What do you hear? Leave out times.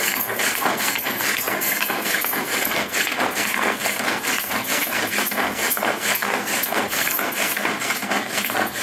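Pigeon hand-pull food chopper worked in rapid repeated pulls: the cord whirs and the spinning blades chop cucumber pieces in the plastic bowl, a dense rattling clatter.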